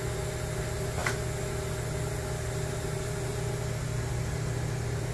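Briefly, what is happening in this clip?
Steady machine-shop hum.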